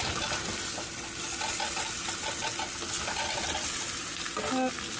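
Scrambled eggs and crisp fried tortilla pieces sizzling in a frying pan while a spatula stirs and scrapes them, with a sharp knock of the spatula against the pan just after the start.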